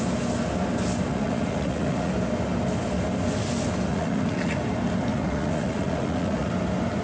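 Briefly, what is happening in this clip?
Steady, loud roar of a commercial kitchen.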